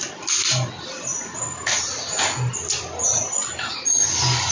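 Birds chirping: short, high chirps scattered throughout, with a few sharp clicks, the loudest about half a second in, and a faint low thump about every two seconds.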